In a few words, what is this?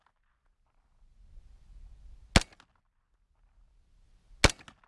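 pistol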